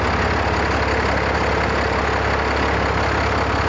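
Twin-turbo 12-valve Cummins 5.9 L inline-six diesel in a first-generation Dodge Ram 250, idling steadily with a rapid, even diesel clatter. The engine has some 930,000 miles on it and reportedly has a ton of blow-by.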